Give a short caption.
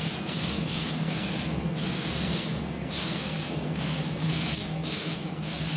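Compressed-air gravity-feed spray gun hissing as it sprays paint, cutting out briefly a dozen or so times as the trigger is let off between passes, over a steady low hum.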